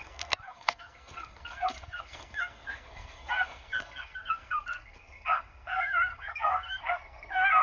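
Young hunting dogs, female pups of five and six months, yelping in short, high, wavering cries that come thicker and louder from about three seconds in. A brief rush of noise and a few sharp clicks come right at the start.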